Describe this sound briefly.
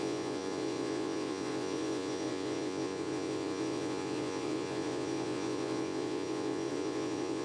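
Auxiliary machinery of a Czech class 451 electric multiple unit running steadily, heard in the driver's cab during start-up of the unit: a loud, even mechanical hum with a fast regular pulse.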